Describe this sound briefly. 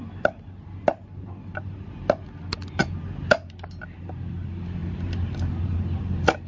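Meat cleaver chopping mud crabs on a thick wooden chopping block: sharp chops scattered through.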